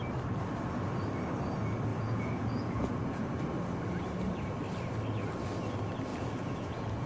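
Steady outdoor background noise: a low rumble with a few faint, short high chirps scattered through it.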